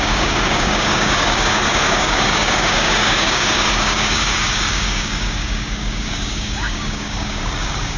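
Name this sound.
ocean waves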